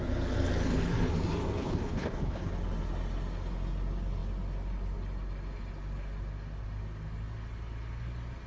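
A vehicle going by on a wet road: tyre hiss swells about half a second in and fades away over the next few seconds, over a steady low engine hum.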